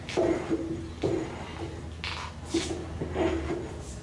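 Boring bar scraping inside a large poplar log turning on a lathe during deep hollowing: about five short scraping strokes roughly a second apart, over the lathe's faint steady low hum.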